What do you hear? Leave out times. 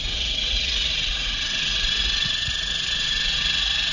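Ridgid reciprocating saw cutting through a seized steel control arm bolt.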